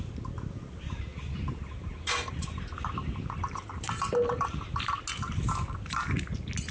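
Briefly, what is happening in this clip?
Utensils clinking, knocking and scraping against a metal cooking pot at irregular intervals, with a few short ringing clinks.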